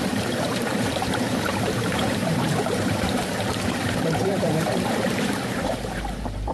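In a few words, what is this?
chicken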